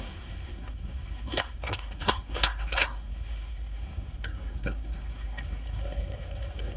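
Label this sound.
running water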